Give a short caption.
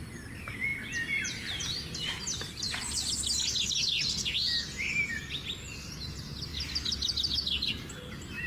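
Songbirds singing in the trees.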